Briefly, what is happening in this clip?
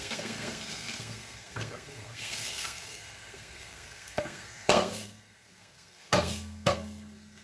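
Washed rice rushing out of a large aluminium bowl into a pot of boiling water.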